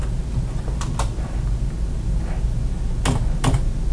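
A few separate keystrokes on a computer keyboard: two clicks about a second in and two more past three seconds, over a steady low hum.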